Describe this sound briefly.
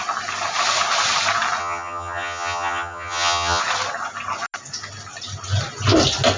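Metal ladle stirring chunks of squash through a pot of vegetables simmering in coconut milk: wet sloshing and squelching.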